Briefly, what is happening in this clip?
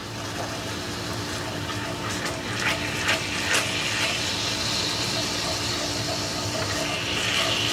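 Stock-and-Dijon pan sauce sizzling in a skillet while a spoon stirs it, with scattered clicks and scrapes of the spoon against the pan.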